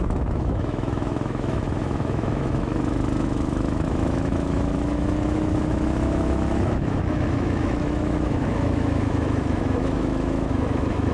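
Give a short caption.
Coleman BT200X mini bike's small single-cylinder four-stroke engine running steadily under way.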